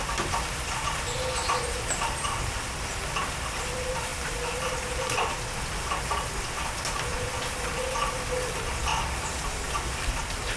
Berlin Bürknerstr., backyard window - spring rain
spring rain, drops in drain and on garbage cans, light wind, 13°C
sony pcm d50, audio technica at8022
Berlin, Germany, 21 March